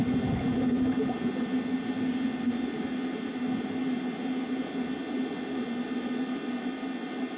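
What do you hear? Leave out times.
Underwater pool sound picked up by a camera in its housing: a steady hum over a hiss.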